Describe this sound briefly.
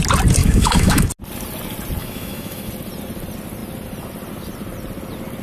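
Plastic bottle being held under shallow water, gurgling and glugging as air bubbles out of its mouth while it fills.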